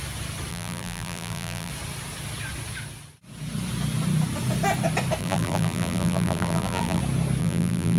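Wind buffeting the microphone, a steady low rumble. After a brief break about three and a half seconds in it comes back louder, with chickens clucking over it.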